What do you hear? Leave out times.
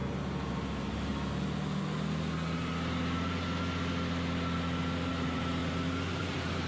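Engine of a large marina boat-handling forklift running steadily under load as it carries a boat.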